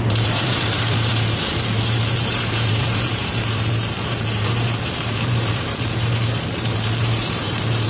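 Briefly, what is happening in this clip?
Wire-feed (MIG) welding arc crackling steadily as a long continuous bead is laid on a steel mixer body, over a steady low hum.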